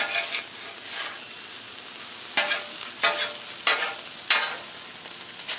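Oil sizzling on a hot flat-top griddle under oil-dipped corn tortillas, a steady hiss broken by about seven short, louder bursts of sizzle and scraping as metal tongs lift and set the tortillas.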